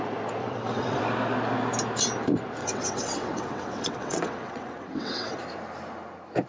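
Hands pressing rubber grommets into the holes of a metal engine-guard plate: a few sharp clicks and knocks, the loudest about two seconds in. A low rushing background noise fades away underneath.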